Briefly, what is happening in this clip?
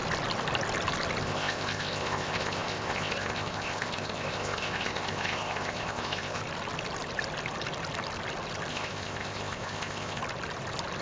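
Steady trickle and splash of an aquarium's circulating water.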